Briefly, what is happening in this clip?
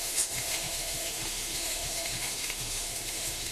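Chopped garlic sizzling in a little oil in a metal kadai over a medium gas flame.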